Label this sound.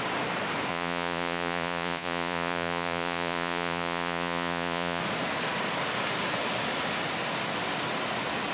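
waterfall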